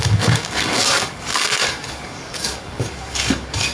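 Roll of plastic cling film being handled: a few short, faint rustles and crinkles, the loudest about one and a half seconds in.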